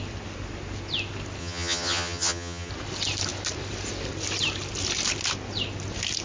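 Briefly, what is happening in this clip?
Irregular wet clicks, squelches and crackles of soft mud as hands pull fish out of a mud-soaked cast net.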